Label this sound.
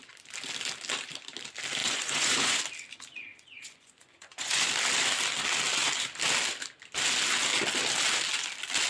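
cellophane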